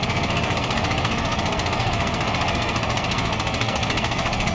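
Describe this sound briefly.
Portable rice thresher running under load, its small engine and spinning threshing drum making a loud, steady mechanical noise with a fast even beat, as bundles of rice stalks are fed in.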